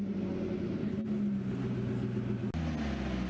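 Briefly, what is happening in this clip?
Sports car engines revving and accelerating hard one after another, the pitch climbing and dropping again through gear changes.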